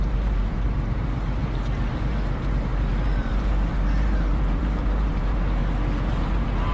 Ecluse de Marchienne, Charleroi, België - Ecluse de Marchienne
Boat passing through the canal lock, geese protesting loudly